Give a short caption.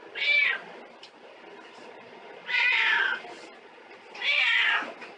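Calico cat meowing repeatedly.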